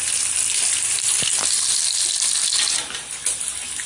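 Breaded corvina sizzling as it fries in a pan of hot oil. The sizzle grows fainter about two and a half seconds in, and a few light clicks follow.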